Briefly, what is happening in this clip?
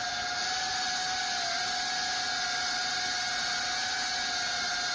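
GEPRC FPV quadcopter's brushless motors and propellers whining at a high, nearly steady pitch over a steady hiss.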